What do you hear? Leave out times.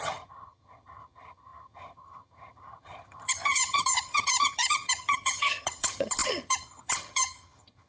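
Large plush squeaky toy squeaking as a Shih Tzu chews it to get at the squeaker: a quiet start with soft rhythmic sounds.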